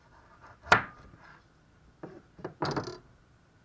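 Chef's knife slicing lengthwise through a raw carrot on a plastic cutting board. There is a sharp knock about a second in as the blade comes down onto the board, then a few softer crunching and scraping sounds of the knife working through the carrot.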